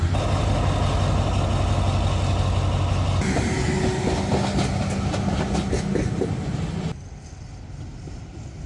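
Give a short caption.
State Railway of Thailand diesel locomotives and their trains passing close by, in several cut-together clips: engines running with a steady low rumble and carriages rolling past on the rails.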